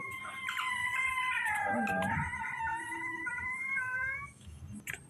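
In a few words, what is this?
monkey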